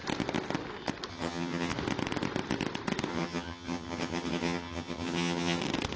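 Fireworks display: aerial shells bursting, with a dense, continuous crackle of rapid pops.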